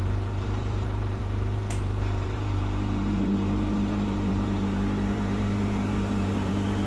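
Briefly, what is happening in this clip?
Gorenje SensoCare WAE74 front-loading washing machine spinning up.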